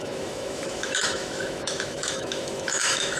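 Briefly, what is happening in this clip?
A metal spoon clinking and tapping against small glass bowls while chutney is spooned out.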